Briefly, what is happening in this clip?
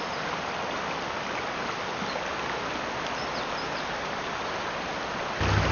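Mountain stream rushing over rocks, a steady wash of water.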